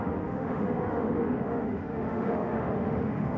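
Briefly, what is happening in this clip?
A steady engine drone carrying several held tones.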